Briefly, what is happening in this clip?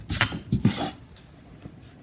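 Victor phonograph spring motor being rolled over by hand and set down on a wooden block.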